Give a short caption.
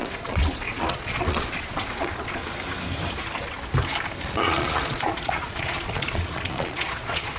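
Two-week-old American Bully puppies eating minced raw meat from a shared dish: irregular wet smacking and slurping clicks.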